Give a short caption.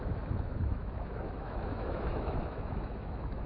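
Wind buffeting the microphone over water washing against rocks.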